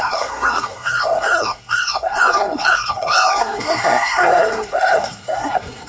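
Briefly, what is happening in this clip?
Newborn German Shorthaired Pointer puppies squealing and whimpering.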